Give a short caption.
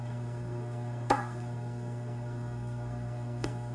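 A knife slices down through a frozen log of cookie dough rolled in sprinkles.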